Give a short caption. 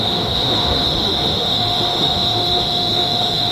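Steady, unbroken high-pitched insect chorus.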